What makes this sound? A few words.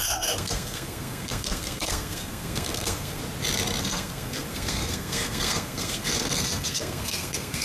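file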